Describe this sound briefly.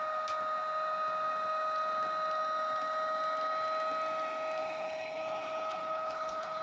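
Factory DCC sound decoder in a model ÖBB City Airport Train electric locomotive, played through its stock small speaker. It gives the electric traction whine as the train runs.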